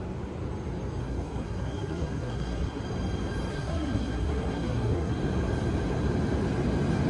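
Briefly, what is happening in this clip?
PATH PA5 subway train accelerating out of an underground station. A motor whine rises in pitch over a heavy wheel-and-rail rumble that is loudest as the cars run past.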